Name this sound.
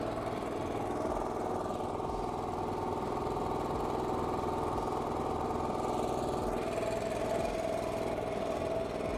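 small engine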